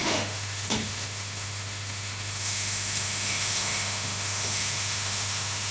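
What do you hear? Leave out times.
Chicken, chickpeas and potatoes sizzling in oil in a metal kadai, the masala fried down until the oil has separated.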